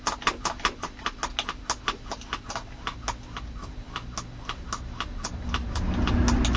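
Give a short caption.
Hand-operated brake bleed vacuum pump being squeezed over and over in a rapid, regular clicking rhythm, drawing a vacuum on a jar.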